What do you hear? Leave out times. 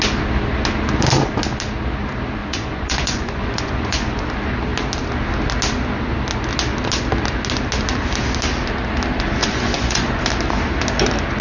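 Poblano peppers crackling as their skins blister over an open gas burner flame: irregular sharp clicks and pops over a steady burner hiss.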